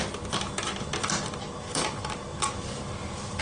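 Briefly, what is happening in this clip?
Light clicks and small metallic clatter of a screwdriver and a laptop hard drive in its metal frame being handled and worked on, in scattered bursts.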